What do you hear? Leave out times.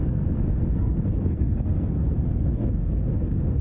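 Cabin noise inside an Airbus A320 in flight on descent: a steady low rumble of the engines and airflow, heard from a window seat over the wing.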